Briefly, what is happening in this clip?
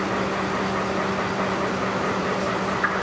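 Mercedes-Benz Actros turntable ladder truck's diesel engine running steadily to power the ladder's hydraulics while the ladder and its rescue basket are moved.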